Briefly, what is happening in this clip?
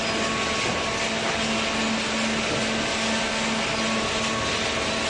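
Hydraulic cardboard baler and its feed conveyor running, making a steady mechanical whirr with a low hum.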